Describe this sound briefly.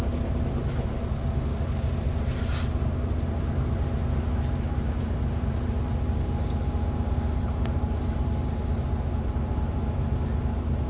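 Mitsubishi Fuso Aerostar city bus's diesel engine idling steadily while the bus stands at a stop.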